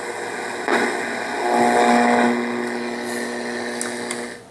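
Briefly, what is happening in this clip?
Old Philco Sportsman portable radio giving out static and hum with steady whining tones as its dial knob is turned, on its first power-up before repairs, sounding in need of repair.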